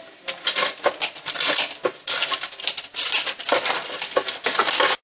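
A block of cheese rubbed in repeated rasping strokes down the coarse side of a metal box grater. The strokes stop suddenly near the end.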